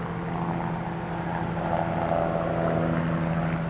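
A steady machine hum with several held tones underneath. A higher tone swells and then fades in the middle.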